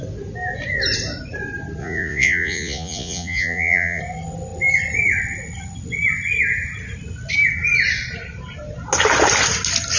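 A bird calling over and over: short paired notes, about one pair a second, with a few higher chirps among them. Near the end a brief, louder burst of noise cuts across them.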